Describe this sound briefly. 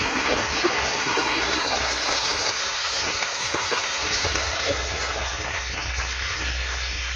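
Steady rush of water running in a small irrigation ditch.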